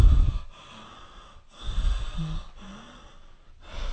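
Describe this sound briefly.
A man's heavy, frightened breathing close to the microphone.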